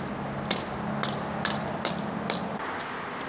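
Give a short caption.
Hatchet chopping small sticks of kindling: a string of sharp knocks at irregular intervals.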